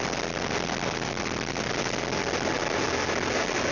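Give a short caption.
Combine harvester running steadily while harvesting corn, heard from inside the cab: a loud, even machine drone with a low hum underneath.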